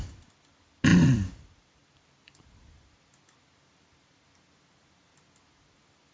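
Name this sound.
mouse click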